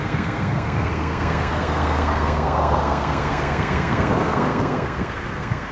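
Airbus A319's twin jet engines at climb power as the airliner departs and climbs away: a broad rush of jet noise that swells to its loudest about halfway through, then slowly fades.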